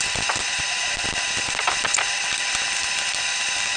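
Plastic modules of a ClicBot modular robot being handled, pulled apart and set down on a glass tabletop: many light, irregular clicks and taps.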